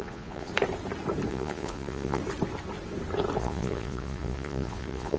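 Water at a rolling boil bubbling in a large aluminium stockpot with a pair of denim jeans submerged in it, an uneven crackle of many small pops.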